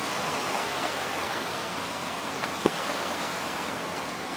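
Steady rushing noise of wind and sea water, with a single short knock about three seconds in.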